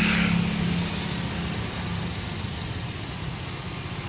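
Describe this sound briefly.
Street traffic.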